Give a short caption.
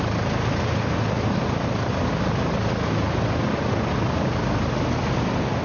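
Several B-29 Superfortress 18-cylinder air-cooled radial piston engines (Wright R-3350s) running with their propellers turning. It is a loud, steady, deep drone that swells slightly a few times.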